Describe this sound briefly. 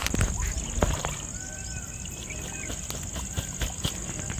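Steady high-pitched insect drone over riverbank ambience.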